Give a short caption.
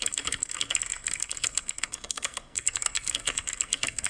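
Continuous fast typing on a TMKB T63 mechanical keyboard fitted with TMKB Blue clicky switches: a dense, obnoxiously loud clatter of clicks, not ringy.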